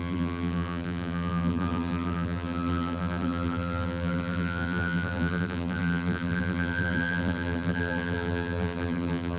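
Trolleybus in motion heard from inside the cabin: a low rumble of the ride under the whine of the electric traction motor, which rises slowly in pitch as the trolleybus picks up speed and levels off about three-quarters of the way through.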